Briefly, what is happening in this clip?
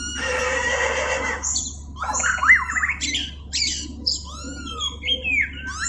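Recorded birdsong played as an animal sound clip: a busy mix of chirps, whistles and repeated arching calls.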